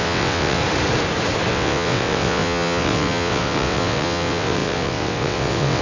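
Freight train of boxcars and empty flatcars rolling past at steady speed: a continuous, even noise of steel wheels running on the rails.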